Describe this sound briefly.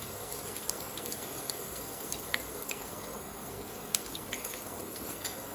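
Hot oil sizzling steadily around batter-coated paneer cubes deep-frying in a kadai, with scattered small pops and crackles; the pieces are fried crisp.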